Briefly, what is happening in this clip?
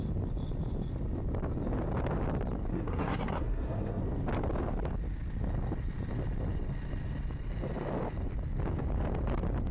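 Motorcycle engine running under way, largely covered by a loud, steady rumble of wind buffeting the microphone while riding.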